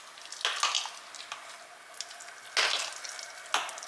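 Guacamole of avocado and quark being stirred with metal cutlery in a glass bowl: soft squishing and scraping, with a few sharp clinks of the cutlery against the glass.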